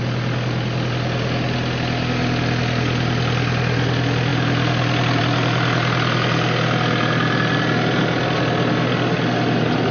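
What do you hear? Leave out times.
Kubota L4060 tractor's diesel engine running steadily under load while driving a rear finish mower, with a steady hum.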